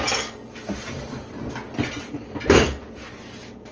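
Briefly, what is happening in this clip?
Kitchen utensils being handled: a stainless steel box grater and a mixing bowl fetched and set down on the counter, a string of knocks and clatters.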